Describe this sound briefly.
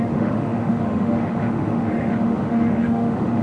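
Steady mechanical hum over an even rushing hiss.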